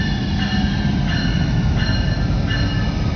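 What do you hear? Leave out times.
Stadler GTW diesel light rail train arriving and slowing to a stop, its diesel engine and wheels giving a steady low rumble.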